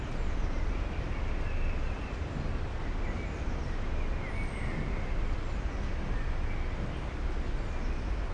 Maribor, Mariborski Otok - upper floor, terrace, raindrops, umbrella